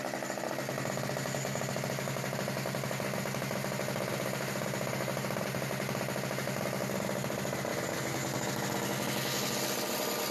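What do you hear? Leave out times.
Craftsman 5 hp two-stroke snow blower engine running after a cold start, its pitch shifting slightly a few times.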